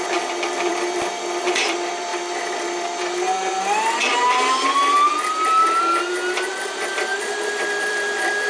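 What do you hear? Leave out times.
Stepper motor drive of a home-built CNC mini lathe: a steady whine while the motors hold.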